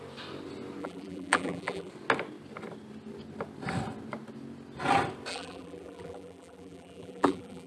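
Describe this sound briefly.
Irregular clicks, taps and knocks of a screwdriver and hand working on the plastic housing of a Total cordless circular saw, driving screws into the motor housing, with a few louder knocks.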